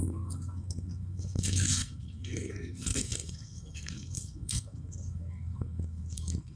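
Pepper plant leaves and stems rustling and crackling as a hand pushes through the foliage, with a few sharp clicks.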